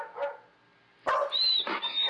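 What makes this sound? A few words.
dog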